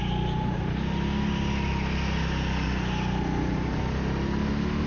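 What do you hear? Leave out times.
Go-kart engine running under throttle, its pitch rising and falling with the corners. Short higher-pitched squeals of the tyres come in several of the turns.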